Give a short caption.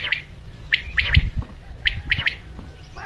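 Common quails calling: short, sharp, high calls repeated in quick clusters, over a low steady hum.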